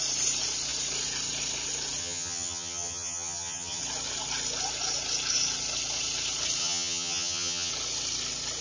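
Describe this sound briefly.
Small petrol engine of a portable rail grinder running steadily on the track.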